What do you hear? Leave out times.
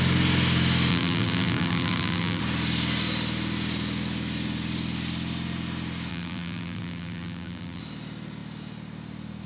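A Gravely tractor's engine running as it plows snow, its pitch wavering a little.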